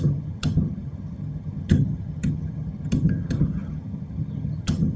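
Keys being pressed on a SwissMicros DM42 calculator keypad: about seven faint, separate clicks, unevenly spaced, some half a second apart and some more than a second apart.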